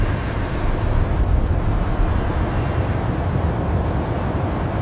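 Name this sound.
machinery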